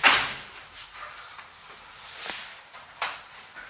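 A person moving about and climbing back into a mesh office chair: rustling and bumping. There is a loud noisy burst about a quarter second in and a single sharp knock a little past three seconds.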